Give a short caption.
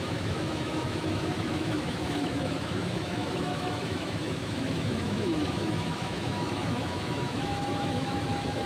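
Steady rushing of stream water, an even hiss, with a few faint short high tones over it.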